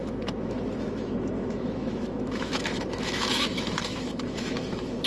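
Light clicks of a plastic fork against a takeout container and a brief rustle of the container about three and a half seconds in, over the steady hum of a car cabin.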